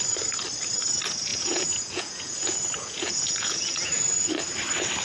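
Insect chorus trilling in a steady high rasp, with short clicks and crackles scattered through it.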